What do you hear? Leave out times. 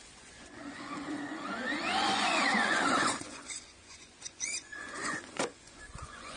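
Traxxas Rustler XL-5 RC truck driving off-road: its brushed electric motor whines up in pitch under throttle, with its tyres scrabbling over dirt and gravel.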